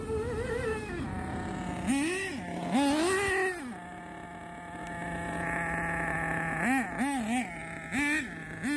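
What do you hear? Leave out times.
Thunder Tiger EB4 S3 nitro buggy's .28 two-stroke glow engine on 16% nitro, revving up and down again and again as the car is driven.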